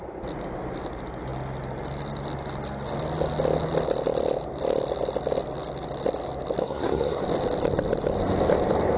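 Utility vehicle driving on a gravel track, heard from on board: the engine note climbs as it picks up speed, over tyres crunching on gravel and the body rattling. It grows louder about three seconds in.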